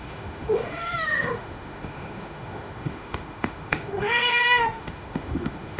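Domestic cat meowing twice, about three seconds apart, each meow rising then falling in pitch, the second louder. It is being patted on the rump, with a few light sharp taps in between.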